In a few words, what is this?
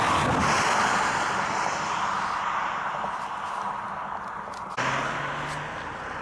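vehicle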